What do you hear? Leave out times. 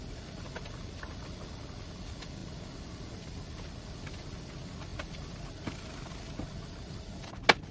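Kitchen cleaning noises.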